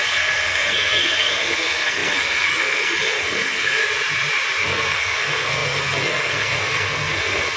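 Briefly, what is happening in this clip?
Steady, even whooshing hiss of an electric air blower running, with faint irregular rustling underneath.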